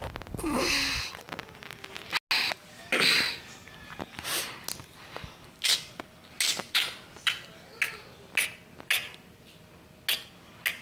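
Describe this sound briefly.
A few soft breathy puffs.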